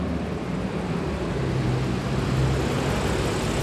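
Steady vehicle noise: a broad rush with a low engine hum underneath.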